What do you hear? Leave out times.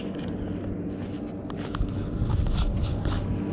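Footsteps crunching on a gravel and stone shoreline, a handful of irregular steps, over a steady low hum.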